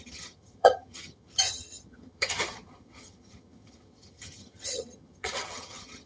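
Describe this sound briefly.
Dry rice being scooped with a plastic cup out of a stainless steel pot and poured into a cooking pot: irregular clinks and knocks of cup and pots, with short rattles of grains.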